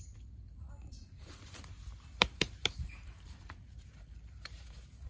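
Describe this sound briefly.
A small monkey clambering on a woven bamboo fence: sharp clicks and knocks of bamboo slats.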